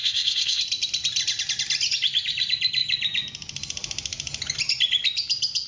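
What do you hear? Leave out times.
Fischer's lovebird singing a long 'ngekek' chatter.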